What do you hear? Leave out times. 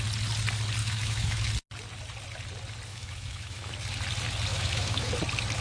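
Water from a medium Aquascape Stacked Slate Urn fountain welling up through the top and spilling down the slate sides, its flow set by a ball valve on an Aquasurge 2000 pump.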